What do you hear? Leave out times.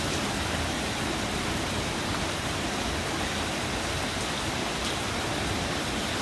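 Steady rain pouring down, an even hiss of drops on the ground and foliage.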